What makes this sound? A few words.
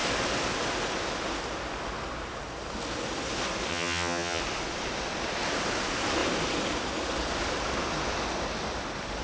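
waves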